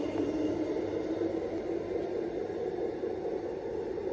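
Electric suburban train pulling away from the platform: a motor whine slowly rising in pitch over a steady rumble, gradually getting quieter.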